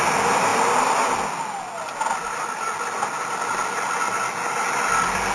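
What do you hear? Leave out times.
Diesel engine of a Mercedes-Benz W123 station wagon idling steadily, running on converted grease fuel, amid a haze of rain noise.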